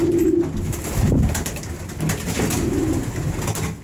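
Young racing pigeons cooing: one low coo at the start and another about two and a half seconds in, with a single dull thump about a second in.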